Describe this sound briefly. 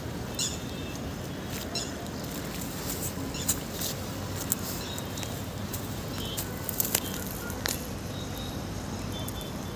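Open-air ambience: a steady low wind rumble on the microphone, with short high bird chirps scattered through it.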